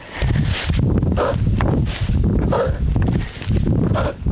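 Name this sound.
breathing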